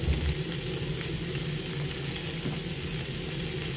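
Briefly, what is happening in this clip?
An oiled sirloin steak sizzling in a hot frying pan.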